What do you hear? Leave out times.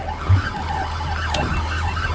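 Spinning reel being cranked to wind line in, its gears whirring in a rising and falling warble with each turn, over the steady drone of the boat's engine.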